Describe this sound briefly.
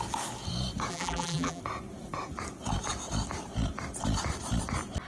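A dog licking and eating a frozen yogurt popsicle: many quick, irregular wet smacks and clicks.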